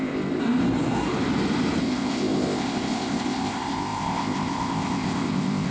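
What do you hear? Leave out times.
EF64 1000-series electric locomotive standing with its equipment blowers running, a steady hum and hiss.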